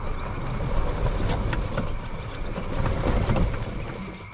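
Golf cart driving over rough, grassy ground: a low rumble with scattered rattles and clicks from the cart's body, easing off near the end.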